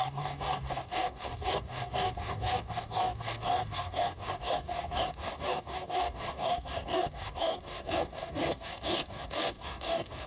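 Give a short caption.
Bow saw with a freshly tightened blade cutting through a small log of dry wood in quick, even push-pull strokes, with a steady high note running under the strokes.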